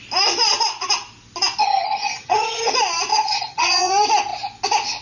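Baby laughing in a series of short, high-pitched bursts, about five in all, with brief pauses between them.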